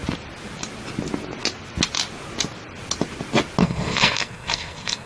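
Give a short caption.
Small plastic Lego 1x2 plates being picked up off a hard floor and pressed together in stacks: scattered sharp clicks with a few short scrapes.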